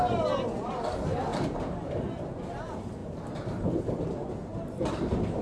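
Candlepin bowling alley: a steady low rumble of balls rolling down wooden lanes, with voices talking in the background.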